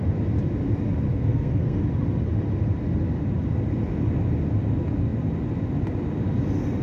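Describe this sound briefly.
Jet airliner's engines running steadily during the climb after takeoff, heard inside the passenger cabin: an even low rumble with a few faint thin tones above it.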